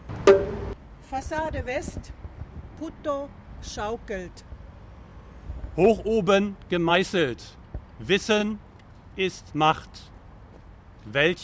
Echos unter der Weltkuppel 02 Wissen ist Macht